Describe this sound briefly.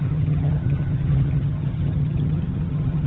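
Steady, loud low rumble of outdoor background noise at the shore, with no clear events in it.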